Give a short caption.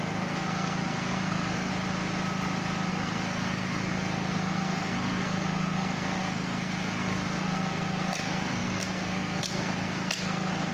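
A steady mechanical hum, like a motor or generator running, throughout.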